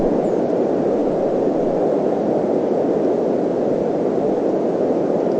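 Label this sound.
wind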